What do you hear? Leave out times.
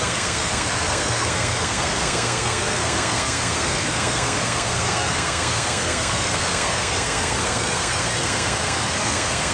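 Tall indoor waterfall pouring down in a broad sheet, a steady rushing of falling water that does not change.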